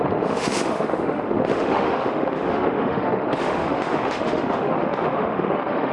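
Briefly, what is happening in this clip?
Many New Year's Eve fireworks going off at once across a city: a continuous crackling rumble of rockets, firecrackers and batteries, with frequent sharper bangs standing out.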